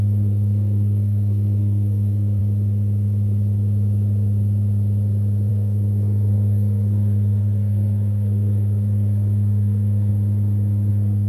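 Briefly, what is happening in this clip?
Loud, steady cabin drone of a C-130 Hercules in cruise: its four turboprop engines and propellers give a deep, unchanging hum with a rushing noise underneath.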